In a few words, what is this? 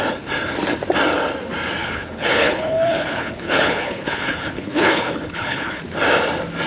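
breathing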